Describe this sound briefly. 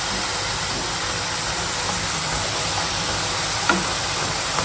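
Rice-flour murukulu deep-frying in hot oil on medium flame: a steady sizzle.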